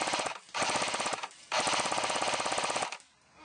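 Airsoft M60 machine gun firing three bursts of full-auto fire, each a fast, even rattle of shots; the last and longest burst stops about two and a half seconds in.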